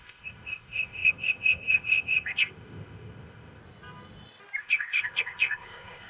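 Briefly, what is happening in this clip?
A bird calling: a fast run of about eight sharp, high repeated notes.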